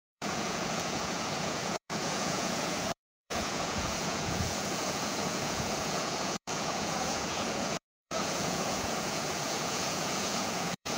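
Steady hiss of a recorded phone line with nobody talking, cutting out to dead silence for a moment about six times.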